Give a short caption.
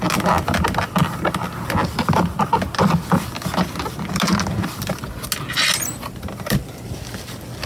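Clear acrylic stamps, ink cubes and a stamp positioning tool being handled on a glass craft mat.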